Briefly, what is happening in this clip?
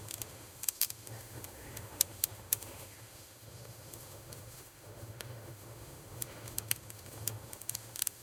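Wood campfire crackling, with frequent sharp pops and snaps over a steady low rumble of the flames. Birds are faintly audible behind it.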